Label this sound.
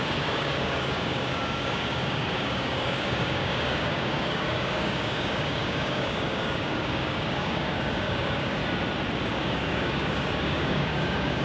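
jet engine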